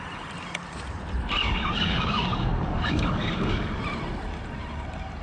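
Road traffic passing on the bridge: tyre and engine noise that swells about one and a half seconds in and eases off again after the middle.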